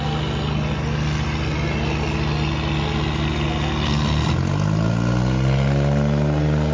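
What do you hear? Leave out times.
Tractor diesel engines of a New Holland 3630 Super and a Swaraj 744 FE straining against each other in a tug-of-war, at full throttle under heavy load. The engine note runs steady.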